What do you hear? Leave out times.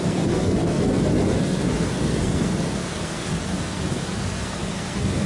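Steady rain falling.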